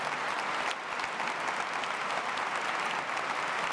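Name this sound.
applause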